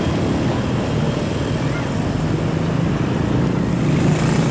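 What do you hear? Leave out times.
Steady low engine drone from an approaching Prambanan Ekspres diesel multiple-unit train, with road traffic noise around it.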